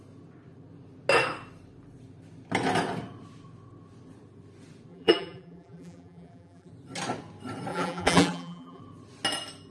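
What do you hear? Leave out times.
Glass tumblers clinking against each other and against a metal wire dish rack as they are lifted off it one by one: about eight or nine sharp clinks at uneven intervals, some ringing briefly.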